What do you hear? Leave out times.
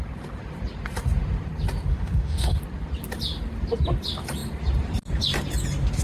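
Backyard chickens foraging among garden plants, with soft clucks and short high chirps repeating all through over a low rumble.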